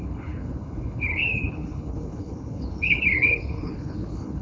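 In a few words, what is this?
bird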